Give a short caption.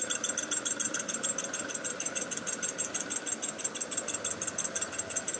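Alpha-type model Stirling engine coasting down after its burner flame is blown out: a faint, quick rhythmic ticking from its running gear that slows and fades as the flywheel loses speed.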